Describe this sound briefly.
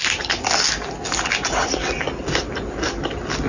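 Close-miked chewing with wet, smacking mouth clicks: a person eating biryani and curry by hand.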